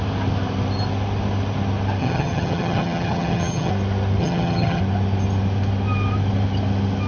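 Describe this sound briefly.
Caterpillar D6R XL crawler dozer's diesel engine working hard as the dozer pushes earth, its pitch dropping and recovering several times as the load changes.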